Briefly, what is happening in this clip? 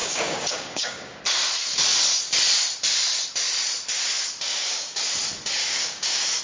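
Automatic wire mesh resistance welding machine cycling.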